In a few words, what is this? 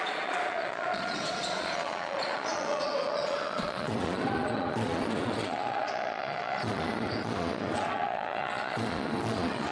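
basketball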